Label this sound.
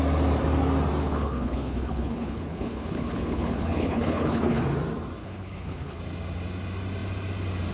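tractor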